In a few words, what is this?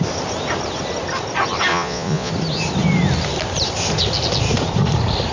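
animal call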